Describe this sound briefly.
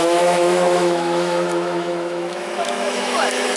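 Hill-climb race car's engine pulling hard up through the gears.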